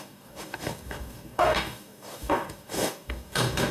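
Rolling pin rolled and pressed over dough on the rim of a frying pan, rubbing and knocking against the metal edge in a few short strokes.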